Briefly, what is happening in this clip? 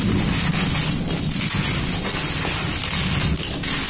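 Dry sand-cement chunks coated in red dirt being crumbled and crushed between the fingers: a continuous gritty crunching crackle, with a few sharper snaps as pieces break apart.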